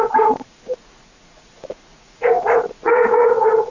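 A dog barking faintly over a video-call microphone: two quick barks at the start, then more barks about two and a half seconds in, the last one drawn out.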